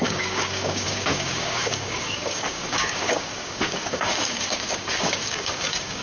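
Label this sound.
footsteps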